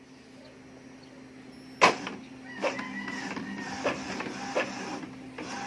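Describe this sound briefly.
Epson L3153 EcoTank printer making a colour photocopy. A faint hum and a few clicks.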